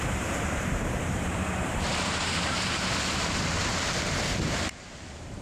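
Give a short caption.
Wind buffeting the microphone over the wash of waves breaking on the shore, a steady rushing noise with a heavy low rumble.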